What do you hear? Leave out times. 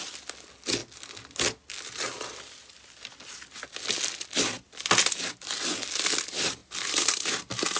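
Thick, grainy slime being squeezed and pulled apart by hand, giving crackling, tearing crunches.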